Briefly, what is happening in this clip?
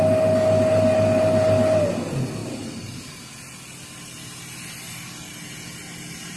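Automatic napkin paper making machine running.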